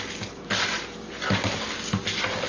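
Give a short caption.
Bare hand kneading and mashing soft chopped Spam with onions in a plastic bowl.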